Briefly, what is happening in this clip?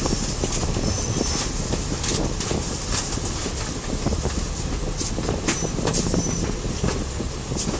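Interior noise of a moving Alexander Dennis Enviro500 double-decker bus: a steady low engine and road rumble with frequent short clicks and rattles over it.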